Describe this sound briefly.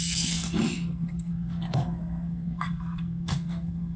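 Pink resin diamond-painting drills poured into a plastic sorting tray and jiggled there.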